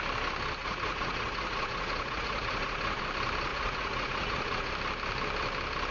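Bus diesel engine idling steadily, heard close at the open engine compartment. The engine has just been brought back to running after a long struggle to revive it.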